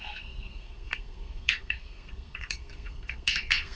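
Light, irregular clicks and scrapes of plastic parts as the thumbscrews of a PolarPro Katana handheld drone tray are screwed back together by hand, about a dozen small ticks in all.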